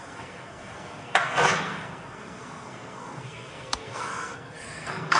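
A woman's two loud, breathy exhales of effort, about four seconds apart, as she does squats, with a couple of sharp clicks over steady room noise.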